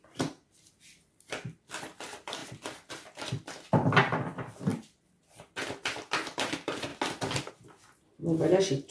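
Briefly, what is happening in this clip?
A deck of oracle cards being shuffled by hand, giving spells of quick dense clicking and riffling.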